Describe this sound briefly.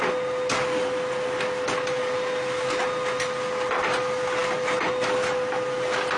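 Desktop printer running: a steady hum with irregular clicks and knocks from its mechanism and the paper.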